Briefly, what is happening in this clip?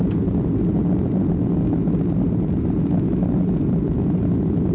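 Steady, loud low rumble of jet engines and airflow heard inside an airliner's cabin in flight, with a couple of faint clicks.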